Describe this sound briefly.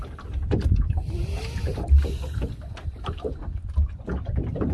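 Knocks, taps and clatter of a longline being hauled by hand aboard a small open fiberglass fishing boat, over a low rumble of water and wind against the boat.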